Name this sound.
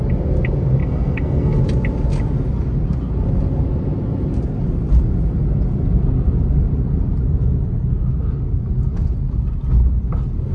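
car interior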